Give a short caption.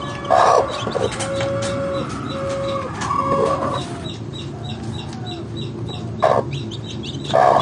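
Broody Swedish Flower hen on her nest of hatching eggs, clucking softly.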